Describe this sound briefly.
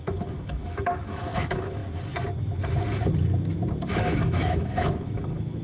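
Objects being handled on a wooden shelf.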